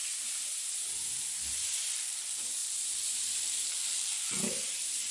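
Water from a hose spraying onto a sow, a steady hiss. There is one short, low sound a little under four and a half seconds in.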